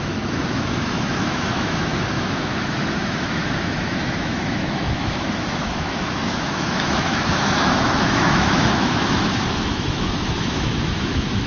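Ocean surf breaking and washing up a sand beach, a steady hiss that swells louder about seven seconds in as a wave rushes up the shore.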